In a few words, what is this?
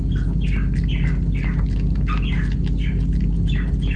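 animal calls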